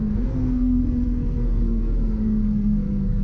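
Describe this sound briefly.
In-car sound of a 2004 Honda Civic Type R EP3 race car's 2.0-litre four-cylinder engine at race pace.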